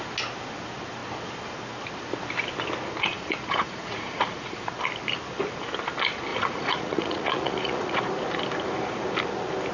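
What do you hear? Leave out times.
A person chewing a boba milk tea mochi.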